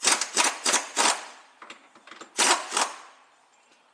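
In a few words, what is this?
tool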